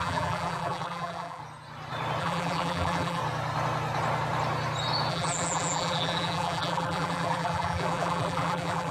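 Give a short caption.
Truck engine running steadily.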